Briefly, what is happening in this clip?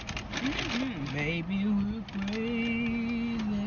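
A person humming "mmm" with closed lips while eating, in long held tones that move between a few pitches.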